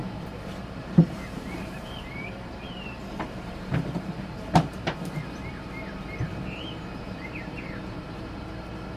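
Steady mechanical hum of a Chinese diesel air heater running after its first start-up, its current draw settled at about two amps. Short high chirps come and go over it, and there are a few sharp knocks about one and five seconds in.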